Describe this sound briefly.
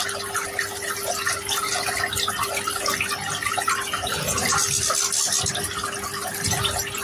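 Water trickling and dripping in a small decorative rock fountain, over a steady low hum.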